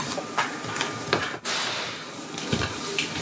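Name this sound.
cat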